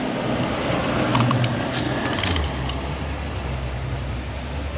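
A motor engine running with a steady low drone that drops to a deeper pitch about two and a half seconds in, with a few faint clicks.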